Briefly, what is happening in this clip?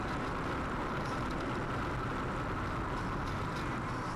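Steady road and engine noise of a car driving at highway speed, heard from inside the cabin and recorded very loud.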